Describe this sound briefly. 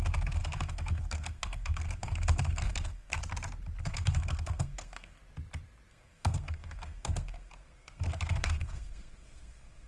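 Typing on a computer keyboard: bursts of rapid keystrokes with short pauses between.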